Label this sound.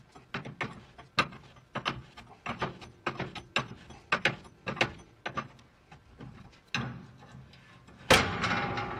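ratchet wrench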